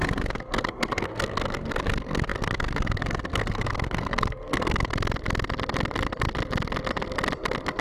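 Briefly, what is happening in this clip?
Wind rushing and buffeting over the microphone of a bicycle-mounted camera while riding, mixed with road noise.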